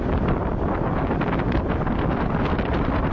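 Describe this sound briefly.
Steady wind noise on the microphone of a motorcycle-mounted camera while riding a Honda adventure motorcycle, with road and engine noise beneath it.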